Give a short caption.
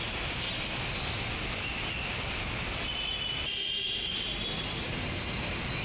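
Steady hiss of heavy rain together with traffic on a flooded, wet road: tyres swishing through water and engines running.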